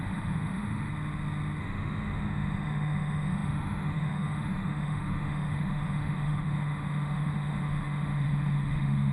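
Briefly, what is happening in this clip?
BMW K1200R Sport's inline-four engine running under way at road speed, over steady wind and road noise.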